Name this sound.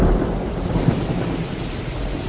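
thunderstorm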